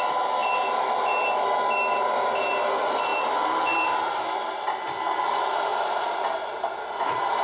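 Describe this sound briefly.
Sound unit of a 1/14 RC MAN TGX 8x4 tipper truck playing a simulated diesel engine through its speaker while the truck reverses.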